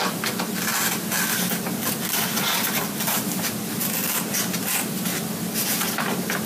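Scissors cutting paper: a run of quick, irregular snips and paper rustling, faint, over a low steady hum.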